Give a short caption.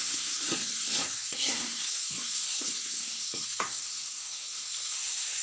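Blended chilli spice paste sizzling as it is sautéed in hot oil in a wok, with a metal spoon scraping and knocking against the pan many times as it is stirred.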